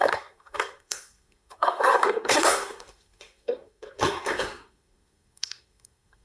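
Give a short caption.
Hands handling small plastic cosmetic containers.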